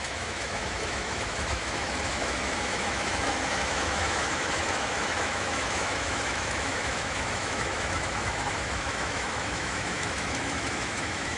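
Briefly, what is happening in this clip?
Lionel O-27 Alco diesel model train running on its track.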